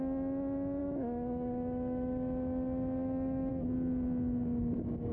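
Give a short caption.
Yamaha MT-09 inline three-cylinder engine through a Yoshimura R55 slip-on exhaust, heard on the move.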